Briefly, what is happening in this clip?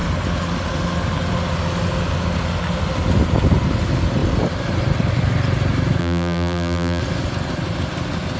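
Kubota DC-70 combine harvester's diesel engine and threshing machinery running steadily while cutting rice.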